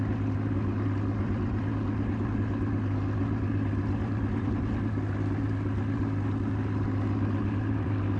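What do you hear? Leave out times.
A 60-horsepower VRO two-stroke outboard motor running steadily at low speed: a constant, even drone with no change in pitch.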